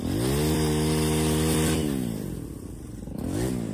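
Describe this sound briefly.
Small gas engine of a pole saw being throttled up and down in about ten bursts, its pitch climbing as it revs to cut and falling back to idle between cuts.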